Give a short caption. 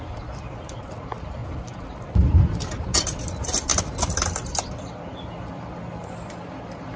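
A short flurry of metal knocks and clinks.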